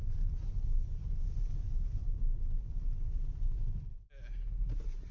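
Heavy low rumble of a car driving on an unpaved dirt road, heard from inside the cabin. The sound drops out for a moment about four seconds in, then the rumble returns.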